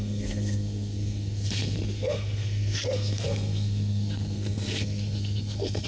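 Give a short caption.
Shetland sheepdog giving short, high whimpering yips, about seven in all at uneven intervals: a dog wanting to get at rabbits to sniff them. A steady low hum runs underneath.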